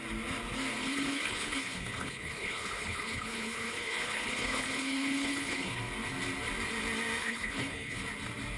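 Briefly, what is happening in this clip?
Late model stock car's V8 engine heard from inside the cockpit, running hard around a short oval track: its pitch repeatedly climbs on the straights and sags into the turns.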